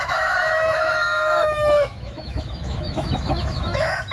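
Fighting roosters crowing: one long crow of about two seconds at the start, and another shorter crow beginning near the end, with clucking and chirping from other birds in between.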